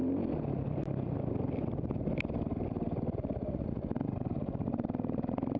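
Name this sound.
motorcycle engine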